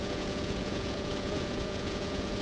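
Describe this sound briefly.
Racing kart's 125cc two-stroke engine running at high revs, held at a nearly constant pitch with only slight dips, over a steady rush of wind noise on the onboard camera.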